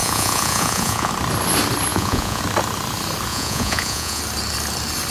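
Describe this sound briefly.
Speedboat's inboard Yanmar engine running at speed on a test run, with a wash of water noise, fading slowly as the boat pulls away.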